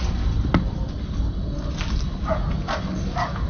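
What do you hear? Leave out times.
Footsteps and rustling on rough ground.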